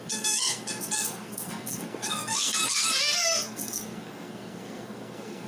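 Pink plush dog toy's squeaker squeaking as a dog bites and shakes it, in two flurries of high, wavering squeaks, the second longer and louder.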